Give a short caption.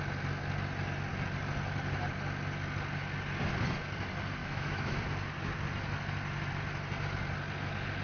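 Bus engine running with road noise, heard from inside the cabin.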